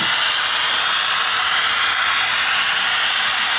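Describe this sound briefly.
HO scale model diesel locomotive (GE 44-tonner) running on track: a steady mechanical whirr and clatter of its motor, gears and wheels on the rails.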